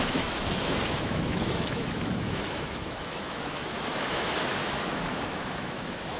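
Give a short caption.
Sea surf breaking and surging over shoreline rocks, with white water rushing around the kayak's bow and wind noise on the microphone. The roar swells and eases as each wave comes in and drains off the rocks.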